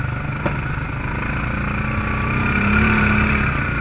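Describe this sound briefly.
ATV engine running under way, its pitch drifting up and down with the throttle.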